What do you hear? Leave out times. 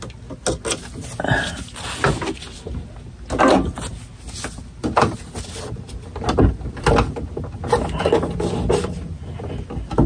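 Scattered faint clicks and soft rustles of hands snipping threads and handling the embroidery hoop and quilted fabric, with the embroidery machine stopped.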